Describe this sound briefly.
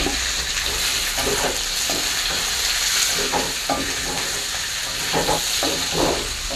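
Jengkol slices with shallots, garlic and leaves sizzling in hot oil in a wok, stirred with a plastic slotted spatula that scrapes and taps against the pan again and again over the steady hiss.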